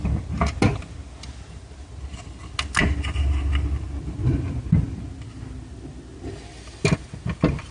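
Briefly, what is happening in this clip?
Scattered clicks and knocks of a 1:9 die-cast Harley-Davidson trike model being handled and turned over in the hands, about half a dozen sharp ones at uneven intervals.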